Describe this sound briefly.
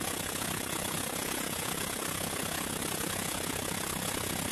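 Needle scaler hammering on the cast iron dial of a clock, stripping off old paint.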